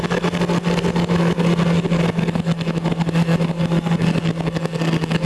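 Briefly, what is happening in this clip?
Motorcycle engine running at road speed, heard from on board with a steady rush of wind; the engine note steps up and down a few times as the throttle changes.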